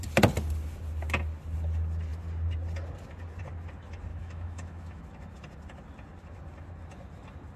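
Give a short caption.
A socket on an extension bar working loose the single 13mm bolt that holds the wing mirror inside a car door.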